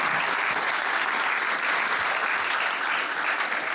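Audience applauding, a room full of people clapping steadily, easing off slightly near the end.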